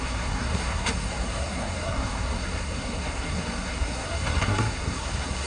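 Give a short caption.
Steady low rumble of a Boeing 787-9 cabin's air system with a constant hum over it. A few light clicks and knocks come through.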